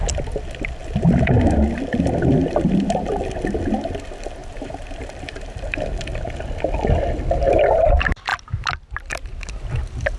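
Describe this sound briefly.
Underwater recording from a GoPro in its waterproof housing: muffled sloshing and gurgling of water around snorkellers as they swim, in swells.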